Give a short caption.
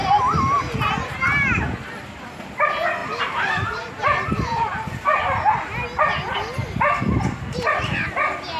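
Several people talking, with a dog barking now and then.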